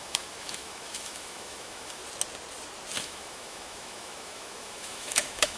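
Footsteps on a dry forest floor of pine needles and dead twigs: scattered snaps and crackles. Near the end, three louder twig snaps come close together as the walker steps in among the branches of a fallen pine.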